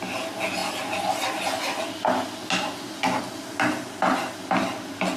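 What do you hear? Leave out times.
Wooden spatula stirring bubbling liquid in a metal frying pan.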